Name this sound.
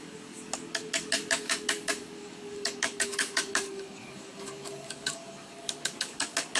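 hammer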